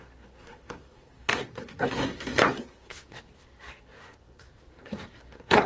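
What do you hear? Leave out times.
Pages of a large paper wall calendar being leafed through and turned by hand: paper rustling and sliding.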